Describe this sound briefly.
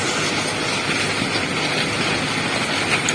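Engine running steadily: a low, even hum under a constant rushing noise.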